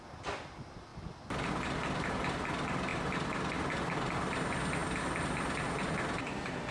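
Class 67 diesel locomotive's two-stroke V12 engine running steadily, a low drone with a quick regular clatter, several beats a second. It comes in suddenly about a second in, after quieter station background with one short noise.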